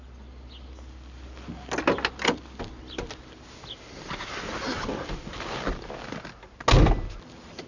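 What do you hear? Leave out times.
Door and power-window sounds of a 1967 Cadillac Eldorado.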